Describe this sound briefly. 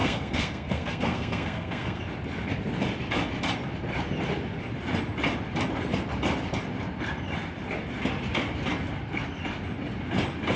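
Container flat wagons of an intermodal freight train rolling past: a steady rumble of steel wheels on the rails, with a dense run of wheel clicks all the way through.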